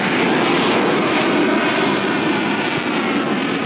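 Jet engine noise from Blue Angels F/A-18 Hornets, each powered by twin turbofans, flying a slow pass overhead. The noise is loud and steady, and eases slightly near the end.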